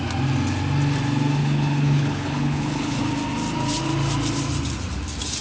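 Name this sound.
vehicle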